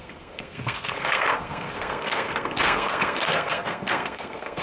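Large paper sheets rustling as a flip chart page is turned over, with shuffling and a few sharp clicks, the loudest about three seconds in.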